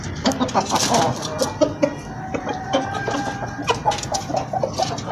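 Aseel chickens clucking in short repeated notes, with one longer drawn-out call about two seconds in, among scattered sharp taps.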